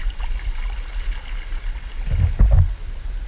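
Canoe being paddled slowly: quiet strokes and water trickling off the paddle over a steady low rumble, with a short cluster of dull knocks a little under two and a half seconds in.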